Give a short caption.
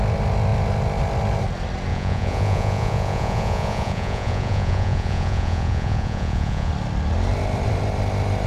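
Small engine of a mini dirt bike running under way as it is ridden, its pitch rising and falling as the rider speeds up and eases off.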